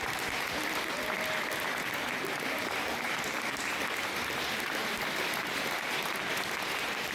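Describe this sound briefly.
Audience applauding, a steady, dense clapping throughout, with a few faint voices mixed in.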